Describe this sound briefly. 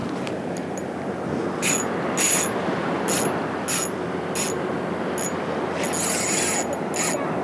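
Small spinning reel clicking in runs of short, sharp ticks as line is reeled in against a fighting fish, over a steady faint background hiss.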